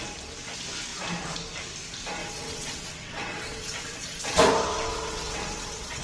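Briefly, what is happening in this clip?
Water running from a sink tap, splashing as someone washes at a washbasin.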